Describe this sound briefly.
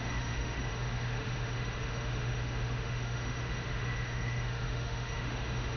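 Cruise ship engine-room machinery running steadily and loudly: a deep hum with several thin high whines held over it.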